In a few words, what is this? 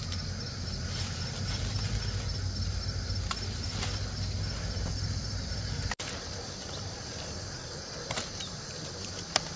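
insects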